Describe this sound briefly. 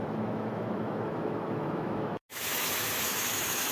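Heavy rain falling on a paved street, a dense, steady hiss.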